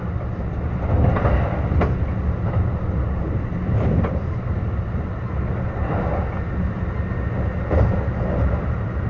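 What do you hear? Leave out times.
Kintetsu Urban Liner Plus (21000 series) limited express train running along the line: a steady rumble of wheels on rail, with irregular clacks as the wheels pass over rail joints.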